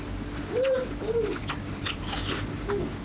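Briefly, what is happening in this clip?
An apple being chewed with the mouth close to the microphone: scattered crisp crunches and wet clicks.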